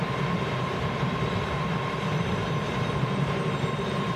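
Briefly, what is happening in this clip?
Subway train cars rolling slowly past at close range.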